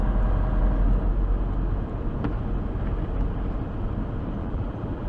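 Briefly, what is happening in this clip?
Tractor-trailer's engine and tyre noise heard from inside the cab while driving on a snow-covered highway, a steady drone.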